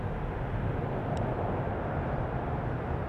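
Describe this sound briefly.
Boeing 777F freighter's twin GE90 turbofans at takeoff power: a loud jet roar with a deep rumble as the aircraft lifts off and climbs away.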